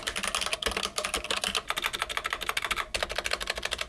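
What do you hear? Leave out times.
Fast typing on a stock Keychron K8 mechanical keyboard with Gateron Red linear switches: a dense, unbroken run of key clacks. The reviewer hears stabilizer rattle, switch ping and case resonance in it.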